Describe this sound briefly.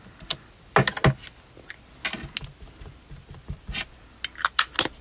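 Sharp plastic clicks and taps from a clear acrylic stamp block and a plastic ink pad case knocking against the work surface and each other as a photopolymer stamp is re-inked.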